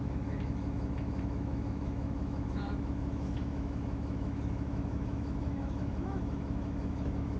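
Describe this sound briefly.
Steady low hum of a city bus's engine idling, heard from inside the passenger cabin while the bus waits at a rail crossing.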